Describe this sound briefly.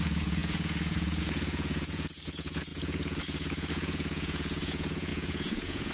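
Motorcycle engine idling steadily just after starting.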